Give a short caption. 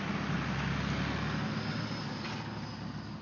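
A four-wheel-drive ute with a canopy driving past on a dirt track.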